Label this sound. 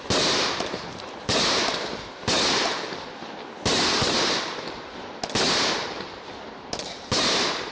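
firework cake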